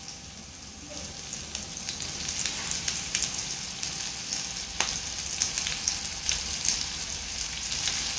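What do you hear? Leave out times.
Rava-coated surmai (king mackerel) steaks sizzling and crackling in shallow hot oil on a tava as they are laid in one by one.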